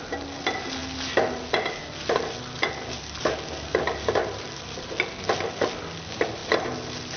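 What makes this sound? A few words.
stirring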